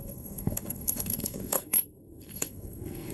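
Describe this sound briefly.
Small metal tools and brass fusee parts handled on a bench.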